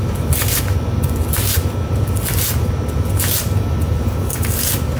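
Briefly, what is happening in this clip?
Chef's knife slicing red cabbage thin on a cutting board.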